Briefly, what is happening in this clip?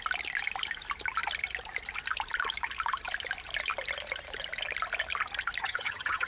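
Small woodland stream trickling and splashing over mossy stones: a steady babble of many small splashes.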